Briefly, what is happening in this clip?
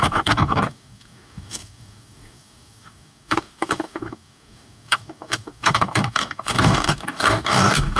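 Hard plastic clicking, rattling and scraping as a BMW E46's dashboard light switch unit is pried and pulled out of its housing with a plastic trim tool. The clicks come in two dense spells with a brief quiet gap between them.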